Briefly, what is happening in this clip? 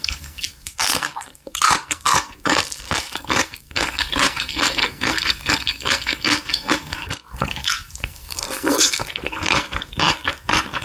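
Close-miked eating sounds: wet chewing and slurping of thick cheese-sauced instant noodles, with quick mouth clicks, in several runs broken by brief pauses.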